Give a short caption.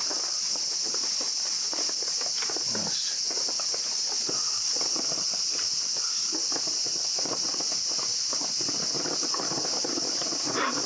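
Steady high-pitched chorus of insects, unbroken throughout, with a few faint small clicks and rustles of food handling at close range.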